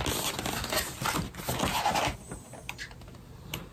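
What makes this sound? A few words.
book pages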